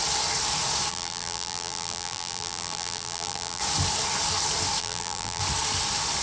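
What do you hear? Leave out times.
Water running steadily from the tap into a bathtub, with a few soft knocks.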